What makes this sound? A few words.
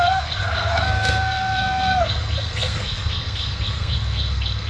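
rooster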